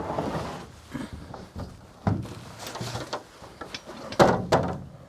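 A removable aircraft seat being stowed through a baggage hatch: rustling of its padded cover, then a few separate knocks as its metal frame bumps the compartment. The loudest knock comes about four seconds in.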